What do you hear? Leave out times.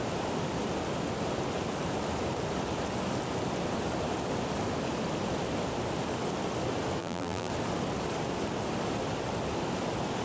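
River water rushing, a loud, steady, unbroken flow.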